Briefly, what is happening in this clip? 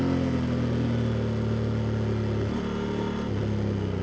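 Honda Africa Twin's parallel-twin engine pulling under way, heard close up. Its pitch climbs and drops back several times as the rider accelerates, changes gear and eases off.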